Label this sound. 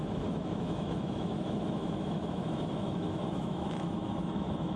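jet engine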